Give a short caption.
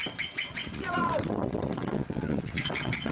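Paintball markers firing in rapid, continuous strings of shots, several guns at once.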